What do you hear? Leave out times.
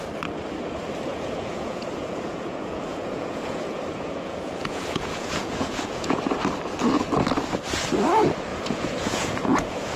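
River water running steadily, with two spells of close rustling, knocks and clicks from a fishing pack, jacket and landing net being handled.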